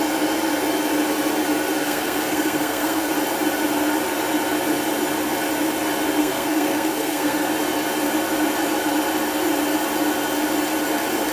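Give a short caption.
Fiber laser machine running as it cuts shapes into thin brass sheet.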